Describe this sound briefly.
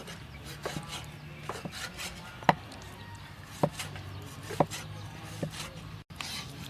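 A cleaver cutting raw pork on a wooden chopping board.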